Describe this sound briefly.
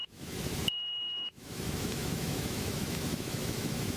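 Robinson helicopter's low rotor RPM warning horn sounding a steady high beep through the intercom, the sign of rotor RPM decaying during a practice autorotation.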